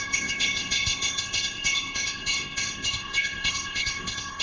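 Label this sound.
crossing bell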